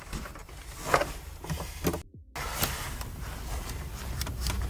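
Clicks and knocks of tools working a bolt on the trunk-floor bracket. After a short cut-out about one and a half seconds in, a steady low rumble follows, with scattered clicks.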